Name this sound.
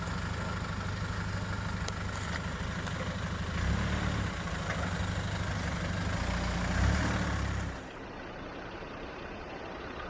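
diesel engine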